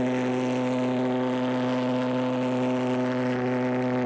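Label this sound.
pulsejet engine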